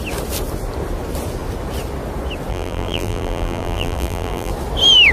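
Golden eagle chicks cheeping at the nest while being fed: faint, short, high peeps that slide down in pitch, about two a second, with one longer, louder call near the end.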